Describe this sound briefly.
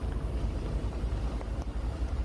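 Wind buffeting the microphone: a loud, steady, rough low rumble.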